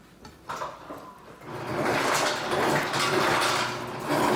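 Rustling as shredded lettuce is handled and laid onto a sandwich, starting about two seconds in and going on in uneven swells.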